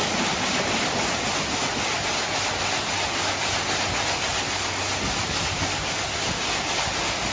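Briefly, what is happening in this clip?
WashTec gantry car wash running over a car: a steady hiss of water jets spraying the bodywork, under a low hum from the machine's pumps and drive.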